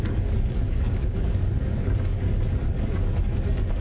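Car driving on a dirt track, heard from inside the cabin: a steady, loud low rumble of engine and tyres on the rough surface, with a few faint rattles and knocks.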